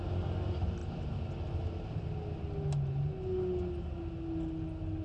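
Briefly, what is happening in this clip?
Mitsubishi Colt Ralliart's turbocharged 1.5-litre four-cylinder engine pulling hard on track, heard from inside the cabin over loud tyre and road noise.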